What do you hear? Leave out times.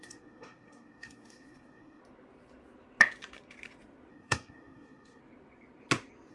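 Light clicks and taps of objects being handled on a table.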